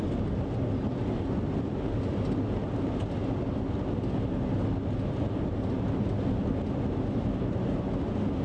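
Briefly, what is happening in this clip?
Steady engine and road noise inside a moving car's cabin, a constant low drone.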